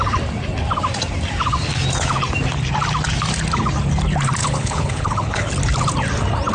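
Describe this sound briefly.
Hands washing in a metal bowl at the water's edge: small splashes and scattered clinks and taps.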